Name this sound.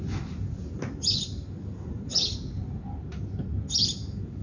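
bird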